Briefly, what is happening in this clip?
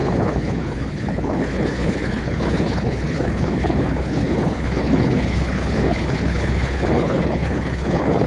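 Open WWII military jeep driving on a gravel track, its engine running with a steady low drone under heavy wind buffeting on the microphone.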